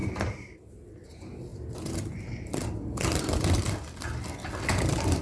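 A pet finch's wings fluttering and a thin wire birdcage rattling as a hand reaches in after the bird. The sound is a run of quick, irregular clicks and rustles, getting busier in the second half.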